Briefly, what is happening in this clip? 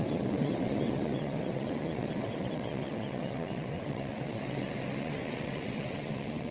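Ocean waves crashing and washing up a sandy beach in a continuous surf noise that slowly swells and eases.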